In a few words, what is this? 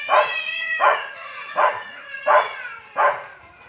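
dog and cats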